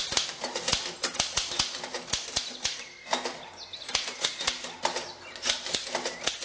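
Typewriter keys clacking in quick, irregular runs, with a brief pause about two and a half seconds in.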